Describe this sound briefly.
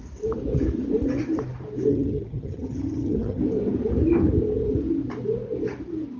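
Racing pigeons cooing steadily, a continuous warbling coo.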